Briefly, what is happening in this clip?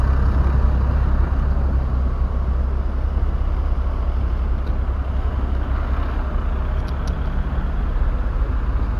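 Steady low rumble of an idling truck diesel engine, with a few faint clicks over it.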